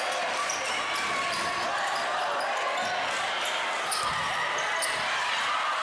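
Gymnasium crowd chatter and shouting during a basketball game, with a basketball bouncing on the hardwood court.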